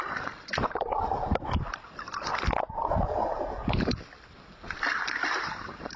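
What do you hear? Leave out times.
Seawater sloshing and gurgling around a camera that goes under the surface and comes back up, in uneven surges with several sharp splashes.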